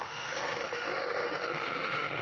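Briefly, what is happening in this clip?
Electric hand whisk running at speed, its beaters churning butter and sugar in a bowl as they are creamed towards a fluffy texture.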